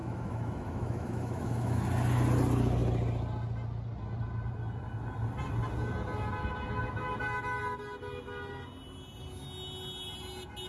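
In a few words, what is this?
car horn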